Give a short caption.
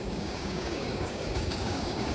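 Empty centerbeam flatcars of a freight train rolling past close by: a steady rumble of steel wheels on rail with clickety-clack over the joints and the rattling of the empty cars.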